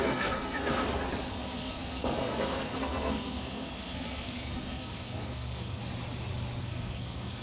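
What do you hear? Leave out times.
Meat medallions searing in hot oil in a frying pan on a gas range.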